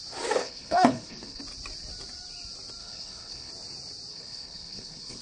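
Crickets chirring in a steady high drone. Two short, loud voice-like calls cut in about half a second and half a second in.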